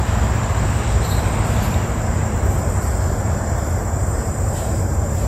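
Insects trilling steadily at one high pitch, over a steady low rumble.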